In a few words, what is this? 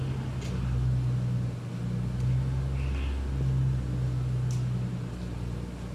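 welding arc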